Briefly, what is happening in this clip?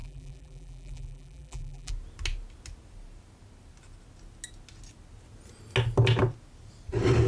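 Sargent XC lock cylinder being taken apart by hand with a plug follower: small metal parts click faintly.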